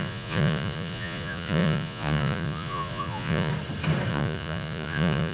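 J15 0-6-0 steam locomotive standing in steam, with a low, uneven throb about twice a second and a few light clicks.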